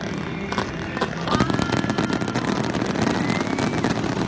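Aerial fireworks going off: a few sharp bangs in the first second, then dense rapid crackling from about one and a half seconds in. A steady low hum runs underneath.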